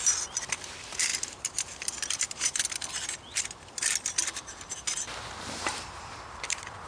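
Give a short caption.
Metal tent pole sections clinking and scraping against each other as they are handled.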